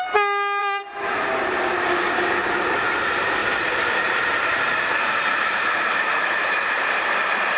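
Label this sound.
train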